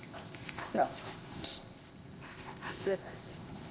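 A single sharp blast on a dog training whistle a little under halfway in, one steady piercing note. Around it a retriever puppy gives short whines, about a second in and again near the end.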